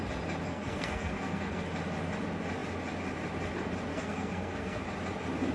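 Steady low hum with an even background noise, like a room fan or air conditioner running, with a faint rustle of the knit fabric knee sleeve being handled about half a second in.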